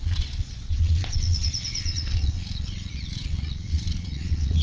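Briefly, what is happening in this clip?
Wind rumbling on the microphone.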